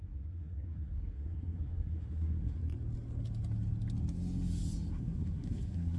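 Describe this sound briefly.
Car interior noise: a steady low engine and road rumble that grows gradually louder, as when the car gathers speed.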